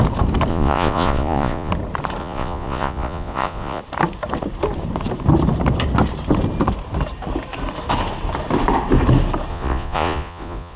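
Running footsteps and landings slapping on paved paths, heard through a camera carried by a second runner, with a low rumble of wind and handling on the microphone.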